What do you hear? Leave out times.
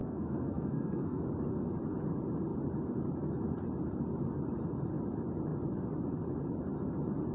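Steady roar of a jet airliner's engines and airflow heard inside the cabin in flight, even and unchanging throughout.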